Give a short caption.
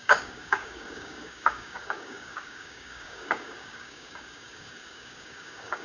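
Scattered light clicks and taps at irregular intervals, from handling small parts and tools while fitting a fuel line into a chainsaw that is not running.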